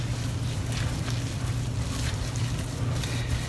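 A spoon stirring and working a stiff oat-flour dough in a ceramic mixing bowl: faint, dull scrapes and knocks as the thick dough is turned, over a steady low hum.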